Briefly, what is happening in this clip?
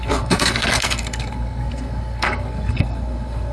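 Handling noise from a Samsung Galaxy A21s phone's bare mid-frame being moved on a silicone repair mat.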